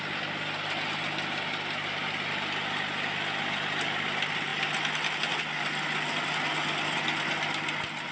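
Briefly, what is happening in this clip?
Engine of a home-built crawler-tracked paddy spraying machine, driving its hydraulic drive, running steadily.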